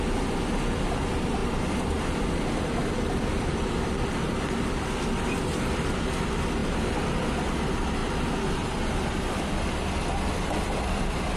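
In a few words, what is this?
vehicle interior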